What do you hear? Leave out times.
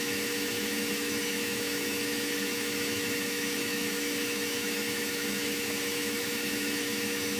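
Steady machinery drone of a ship's engine room: two constant hum tones over an even hiss, unchanging throughout.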